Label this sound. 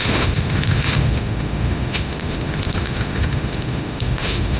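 slime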